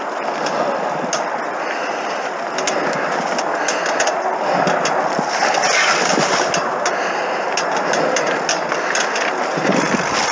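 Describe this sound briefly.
Mountain bike rolling along a gravel and rock singletrack: a steady crunch of the tyres on loose gravel, with frequent sharp clicks and rattles from the bike over bumps.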